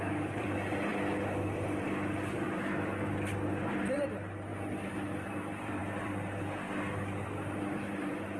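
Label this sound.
roaster machine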